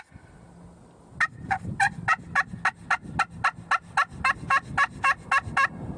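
Hen turkey yelps made on a hand-held friction turkey call worked with a striker: two quick notes at the start, then after about a second and a half a long, even run of about twenty yelps at roughly four a second, stopping near the end. It is a calling sequence to draw a gobble from any tom in the area.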